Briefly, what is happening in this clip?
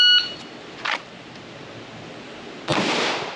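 A shot timer beeps.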